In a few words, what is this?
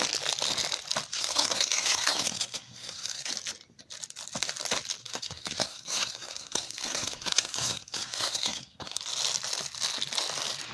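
plastic wrap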